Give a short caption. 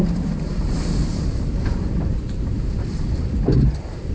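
A steady low rumble of wind and river current around an anchored fishing boat, broken by several hollow thumps of a man stepping and shifting gear on the boat's deck.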